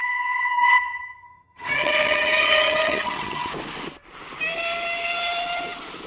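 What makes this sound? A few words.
steam whistle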